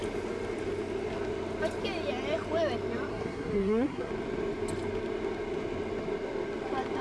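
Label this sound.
engine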